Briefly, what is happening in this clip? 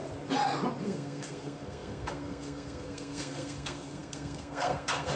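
Light kitchen clatter: a few soft knocks and clinks of things being handled on a worktop, over a steady low hum.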